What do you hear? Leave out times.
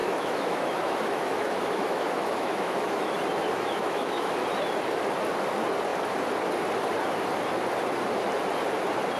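Shallow river running over a stony bed: a steady rushing and babbling of water through the riffles, even in level throughout.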